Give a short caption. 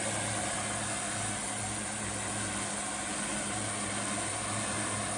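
High-pressure cleaner spraying a jet of water against brick: a steady hiss of the spray over the even hum of the machine's motor and pump.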